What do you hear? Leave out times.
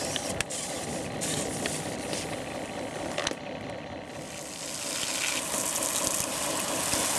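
Flames burning from model oil barrels, with a few sharp crackles and pops.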